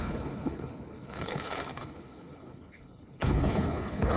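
Aerial fireworks bursting. The rumble of one burst fades, a fainter burst follows about one and a half seconds in, then a sudden loud boom near the end with a second sharp bang right after it.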